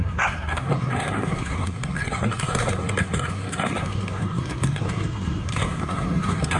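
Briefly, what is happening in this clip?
Two puppies paddling in shallow lake water with light splashing and sloshing, over a steady low background rumble.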